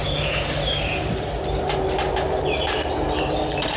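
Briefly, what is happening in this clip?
Outdoor ambience with a steady high insect drone.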